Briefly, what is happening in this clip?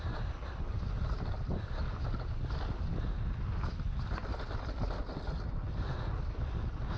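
Wind buffeting the microphone of a bike-mounted or helmet camera as a mountain bike descends a dirt singletrack at speed, with steady tyre noise on the dirt and scattered knocks and rattles from the bike over bumps and roots.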